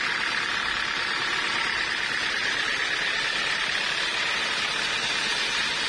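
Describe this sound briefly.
Sawmill machinery running steadily without cutting, a constant whine over a steady hiss.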